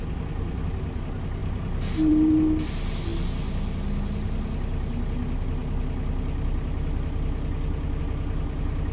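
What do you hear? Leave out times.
Mercedes-Benz O 405 city bus standing with its diesel engine idling, a steady low rumble.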